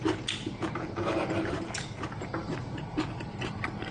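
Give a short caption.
Close-up eating sounds: a metal fork and spoon scraping and clicking against a tray while gathering fried noodles, with chewing in between. Irregular short scrapes and clicks.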